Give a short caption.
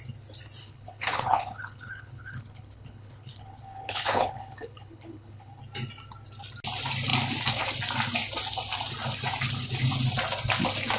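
Thick vegetable khichuri simmering in an aluminium pot, its bubbles plopping, with two louder knocks.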